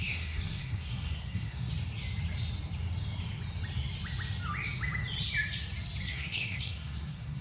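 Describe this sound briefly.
Birds chirping: many short, overlapping calls and quick pitch glides over a steady low rumble.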